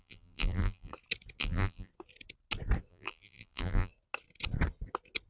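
BPS Bushmate bushcraft knife carving a wooden stick: a quick run of short cuts, about two or three a second, each stroke of the blade slicing a shaving off the wood.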